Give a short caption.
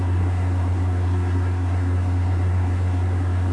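A steady, unchanging low hum with a faint hiss over it, and a few faint small clicks.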